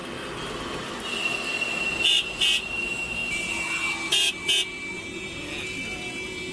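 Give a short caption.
Car road noise from inside the car in busy traffic.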